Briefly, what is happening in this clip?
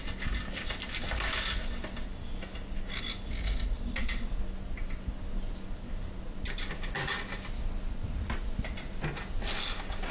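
Scattered metallic clicks, clinks and scrapes of bolts being backed out of a Ford 4.6L V8 intake manifold with a socket and by hand, with a few sharper clinks spread through.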